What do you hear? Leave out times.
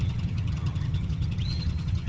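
Sheepdog handler's whistle commands.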